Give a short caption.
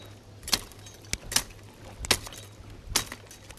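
Machete chopping through brush and small branches.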